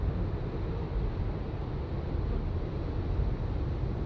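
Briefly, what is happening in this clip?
Surf breaking steadily on a sandy beach in a typhoon-raised swell, a continuous rushing noise with a heavy low rumble of wind on the microphone.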